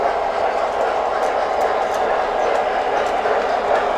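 MTH O scale model trains running on three-rail track, led by a diesel locomotive passing close by: a steady whirring rumble of wheels and motors, with a few faint clicks.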